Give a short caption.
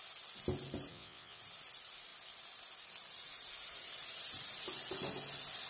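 Onion-tomato masala frying in hot oil in a kadhai, sizzling steadily.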